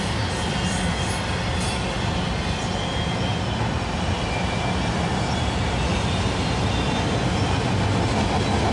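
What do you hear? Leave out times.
Freight train of enclosed autorack cars rolling past: a steady rumble of wheels on rail with faint high squealing tones.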